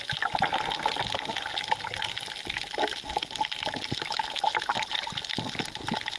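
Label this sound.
water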